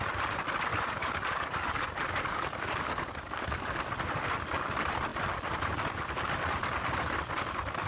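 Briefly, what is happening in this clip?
Steady rush of wind and wheel-on-rail noise from a moving passenger train, heard at an open coach window.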